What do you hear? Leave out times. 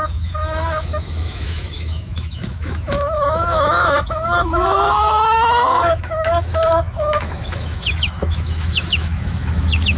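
Young chickens calling.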